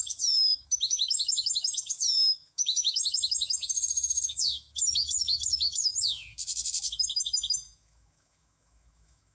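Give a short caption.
Munia (emprit) singing: rapid, high-pitched chirps and buzzy trills in three bouts separated by short pauses.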